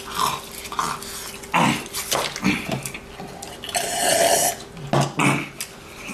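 Eating at a table: fork and knife clicking and scraping on a plastic TV-dinner tray, with short mouth noises like burps and smacks from eating.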